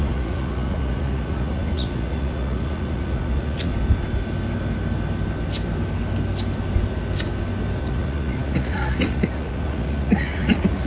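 A steady low background rumble with a few sharp clicks. Near the end come several short pitched sounds.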